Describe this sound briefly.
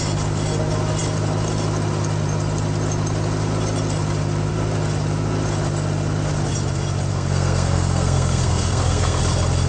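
Deutz-Fahr Agrolux 70 tractor's diesel engine running steadily under load, driving a rotary tiller through heavy soil.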